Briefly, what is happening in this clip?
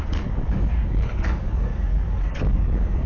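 Loud, steady low rumble of a dark ride.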